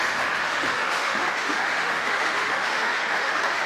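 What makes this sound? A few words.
applause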